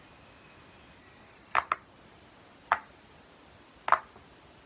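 Silicone pop-it fidget toy's bubbles being pressed by fingers, giving sharp little pops: a quick double pop a couple of seconds in, then single pops about a second apart.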